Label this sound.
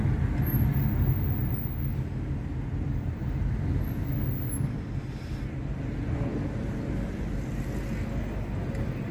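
car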